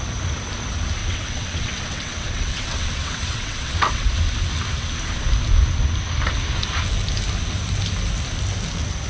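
Battered fish nuggets deep-frying in hot vegetable oil in a cast iron skillet: a steady sizzle with a few sharp pops.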